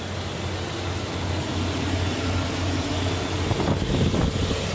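GM Vortec 8100 8.1-litre V8 idling steadily, with only a light lifter tick and none of the heavy slapping knock, after new platinum NGK spark plugs gapped to .045.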